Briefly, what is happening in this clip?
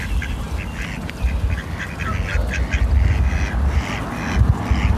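Birds calling.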